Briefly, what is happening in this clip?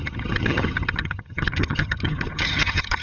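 Kawasaki KX450F single-cylinder four-stroke dirt-bike engine revving up and down while riding over rough dirt.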